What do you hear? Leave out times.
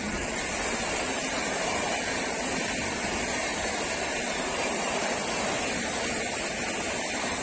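WAP7 electric locomotive sounding a long multi-tone horn that grows louder as it approaches, with the pitch dropping as it passes at high speed.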